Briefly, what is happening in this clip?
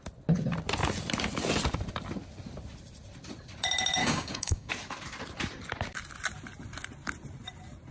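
Plastic measuring spoon and squeeze bottle handled over a glass mixing bowl.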